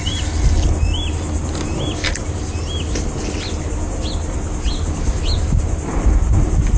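A bird calling over and over, a short high chirp about once a second, first rising and falling, then falling from about halfway through. A steady low rumble lies underneath, and there is one sharp click about two seconds in.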